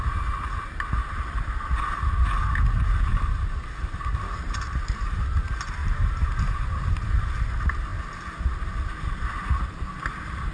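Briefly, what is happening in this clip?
Skis sliding over snow while being towed up a Poma surface lift, with wind buffeting the microphone in uneven gusts.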